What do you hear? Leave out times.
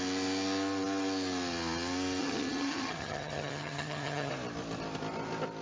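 Small engine of a utility cart under way: its pitch rises as it speeds up, holds with a brief dip.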